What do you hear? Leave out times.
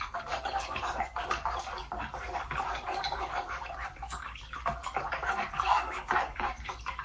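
A hand swishing and stirring water in a metal cooking pot, mixing semi-permanent hair dye into it.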